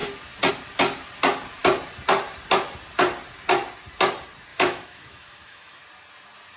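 A hammer striking the bent steel front frame rail of a Toyota Premio, about eleven sharp, ringing blows at roughly two a second that stop about five seconds in. The rail is being straightened cold, without heat, while a chain holds it under pull.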